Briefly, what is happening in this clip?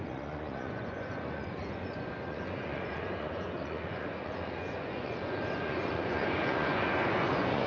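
Alitalia Boeing 777-200ER airliner on final approach, its twin jet engines making a whine over a rumble that grows louder as it comes in. It is loudest as it passes close overhead, the whine sliding slightly lower.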